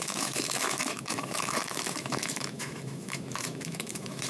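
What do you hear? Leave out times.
Foil trading-card pack wrapper crinkling as it is torn open and pulled apart.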